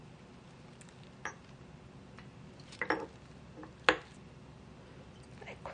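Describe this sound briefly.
Scattered clinks and knocks on a glass jar as celery pieces are pushed down into it by hand.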